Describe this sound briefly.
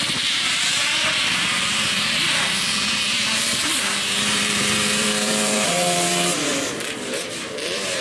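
Two ATV engines at full throttle down a dirt drag strip. The engine note winds steadily higher.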